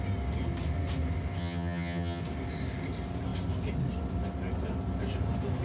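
Interior of a Wright GB Kite Hydroliner hydrogen fuel-cell electric bus on the move: a steady low rumble of road and body, with scattered rattles and clicks and faint steady whines from the drive.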